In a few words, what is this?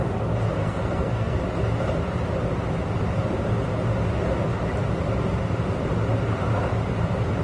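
train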